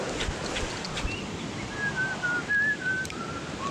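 A run of short whistled notes starting about two seconds in, stepping unevenly down in pitch. A few light clicks come before it, over a steady background hiss.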